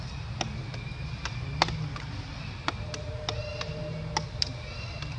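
Outdoor ambience with a steady low rumble, a scattering of sharp clicks, and brief high thin chirping tones.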